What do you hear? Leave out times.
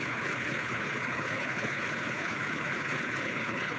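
Live audience applauding.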